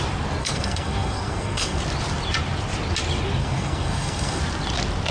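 Shovel being worked into garden soil: several sharp scrapes and clinks of the blade at irregular spacing, over a steady low rumble.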